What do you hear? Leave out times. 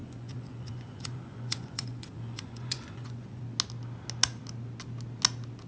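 Lock pick working the pins inside a Corbin padlock's keyway: scattered, irregular sharp clicks, over a steady low hum.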